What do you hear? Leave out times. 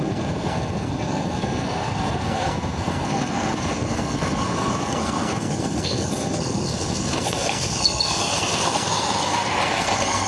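Small commuter motorcycle being ridden along a road: engine running at a steady pace under heavy wind and road noise on the handlebar-mounted microphone.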